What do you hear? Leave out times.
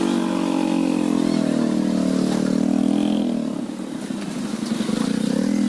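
A motorcycle engine running.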